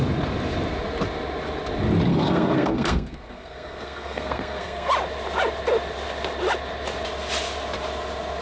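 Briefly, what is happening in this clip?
Volkswagen Vanagon van running with a steady hum and scattered clicks and knocks.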